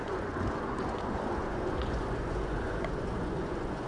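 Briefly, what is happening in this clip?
Bicycle riding along a paved trail: steady tyre and wind noise, broken by a few sharp clicks and knocks from the bike.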